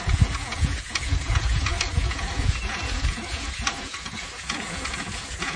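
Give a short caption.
Wind buffeting the microphone in gusts, over a steady hiss and patter of rain.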